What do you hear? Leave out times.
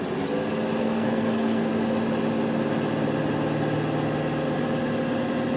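Small cue lathe's motor running steadily with a hum, spinning a cue butt while an aluminium linen press is held against the Irish linen wrap to flatten it.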